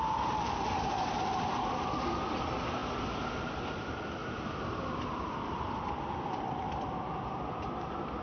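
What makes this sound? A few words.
siren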